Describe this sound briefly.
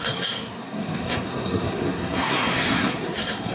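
Irregular sharp metallic clinks and knocks, often in quick pairs or clusters, from a steel wrench working the clamps on a large lathe faceplate as a flange is clamped and trued.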